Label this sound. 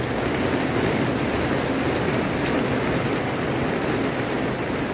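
rain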